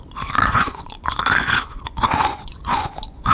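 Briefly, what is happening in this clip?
Raw carrot bitten and chewed close to the microphone: a few loud crisp crunching bites, with quick crunchy chewing in between.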